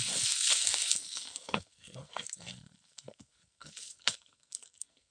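Bubble wrap crinkling and rustling as a cardboard box is lifted and turned on it. The rustle is loudest in the first second or so, then gives way to scattered light clicks and knocks of the box being handled.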